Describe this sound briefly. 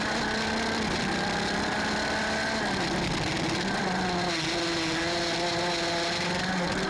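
125cc two-stroke kart engine driven hard, recorded onboard: its revs climb steadily.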